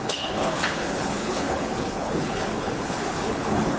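A screen-printing frame knocking on the print table as it is handled, with one sharp knock about a third of a second in and a lighter one just before a second. Behind it runs a steady, loud workshop noise.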